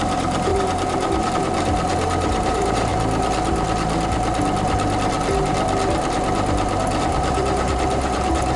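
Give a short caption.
SINGER C430 computerized sewing machine running steadily, stitching a one-step buttonhole with its buttonhole foot: a steady motor whine over rapid needle chatter.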